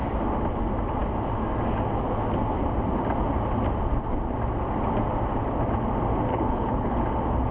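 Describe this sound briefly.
Steady in-cabin road noise from a 2008 Ford Crown Victoria Police Interceptor cruising on a wet highway: tyre hiss on wet pavement over the low hum of its V8.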